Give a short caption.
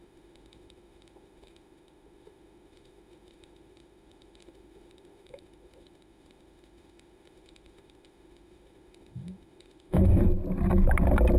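Muffled underwater handling noise from a speargun-mounted camera.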